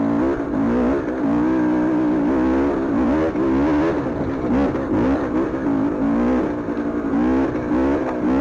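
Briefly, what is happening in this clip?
KTM 300 TPI two-stroke enduro engine under load on a hill climb.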